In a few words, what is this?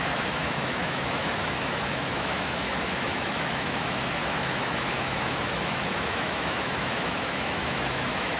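hiss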